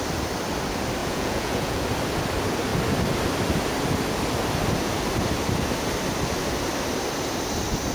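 Steady outdoor rushing noise with irregular low rumbling buffets, swelling slightly midway.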